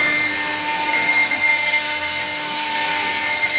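Haase CNC router's spindle running at 18,000 rpm, its 90° chamfer cutter milling a 1 mm chamfer along the contour of a Senna hardwood board: a steady whine over the machining noise, a little louder near the end.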